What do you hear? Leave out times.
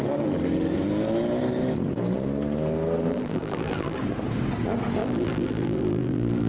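Several sport motorcycle engines idling and being revved, their pitch rising and falling again and again.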